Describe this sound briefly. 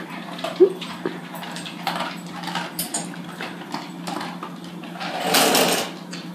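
Two small salvaged printer DC motors of a homemade Arduino robot whirring in short bursts as it drives and turns on its wheels.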